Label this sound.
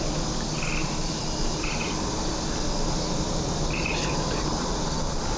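frog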